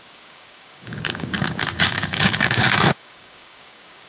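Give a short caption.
Foil wrapper of a Panini Prizm football card pack being torn open and crinkled by hand: two bursts of crackly tearing.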